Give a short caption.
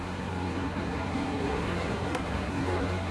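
A gillnet fishing boat's engine running with a steady low hum that shifts in pitch a few times, with scattered knocks and clatter from the net handling on deck.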